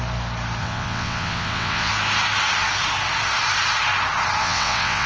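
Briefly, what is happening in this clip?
Bombardier CRJ regional jet's twin rear-mounted GE CF34 turbofans at takeoff thrust on the takeoff roll.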